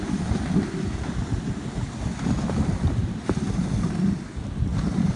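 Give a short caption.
Wind buffeting the microphone over the noise of a dog sled's runners sliding on packed snow, with a few sharp knocks from the sled.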